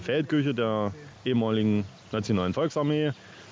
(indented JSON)
{
  "title": "an der b 4 - feldkueche",
  "date": "2009-08-08 22:30:00",
  "description": "Produktion: Deutschlandradio Kultur/Norddeutscher Rundfunk 2009",
  "latitude": "51.64",
  "longitude": "10.70",
  "altitude": "583",
  "timezone": "Europe/Berlin"
}